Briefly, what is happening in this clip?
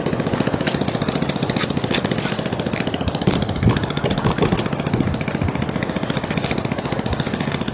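A faint, steady engine running.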